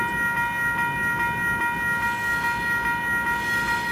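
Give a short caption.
Grade crossing bell ringing rapidly and steadily, while a diesel locomotive's air horn sounds a chord in long blasts.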